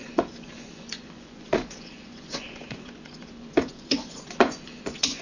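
A fork clicking and scraping against a bowl during a meal, giving sharp, irregular clicks about two a second over a faint low hum.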